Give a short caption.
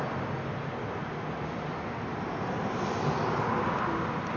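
Street traffic: cars passing one after another, each swelling and fading.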